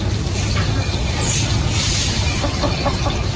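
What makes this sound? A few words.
chicken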